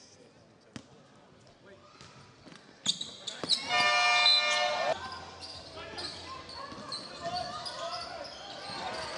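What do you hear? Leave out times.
Basketball game sounds: a ball bouncing on the court amid a crowd's mixed voices.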